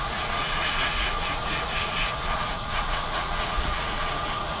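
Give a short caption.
Gravity-feed airbrush hissing as it sprays thinned Tamiya silver lacquer, the spray rising and falling in strength as the trigger is worked.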